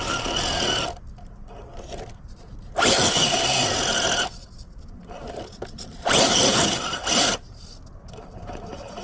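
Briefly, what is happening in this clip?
Radio-controlled rock crawler's brushless motor and drivetrain whining in stop-start throttle bursts that rise and fall in pitch, with the tyres scrabbling and scraping on rock as it climbs.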